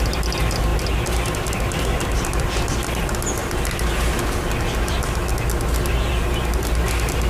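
Fast, irregular light clicking and scratching as a green-cheeked conure moves about its enclosure on wood-pellet bedding, over a steady low hum.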